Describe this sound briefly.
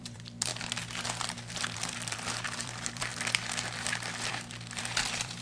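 Clear plastic bag of a ration accessory pack crinkling and rustling as hands dig small packets out of it.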